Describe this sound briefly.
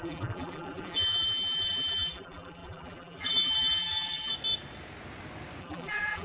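Light-decorated tractors driving past one after another, their diesel engines running steadily.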